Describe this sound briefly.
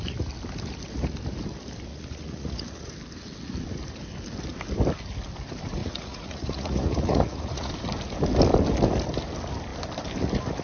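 Wind buffeting the microphone: an uneven, low noise that swells and falls, broken by a few sharp knocks.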